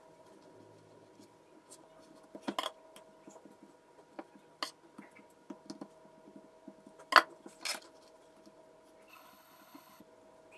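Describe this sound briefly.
Metal spatula scraping buttercream out of a ceramic bowl and tapping against the bowl and the plastic cutting board: short scrapes and clicks at irregular intervals.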